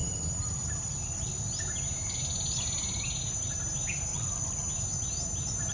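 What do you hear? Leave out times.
A steady high-pitched insect drone.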